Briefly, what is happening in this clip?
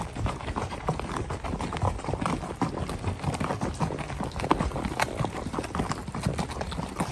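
Hooves of a ridden Criollo horse clip-clopping steadily, many sharp hoof strikes in a row.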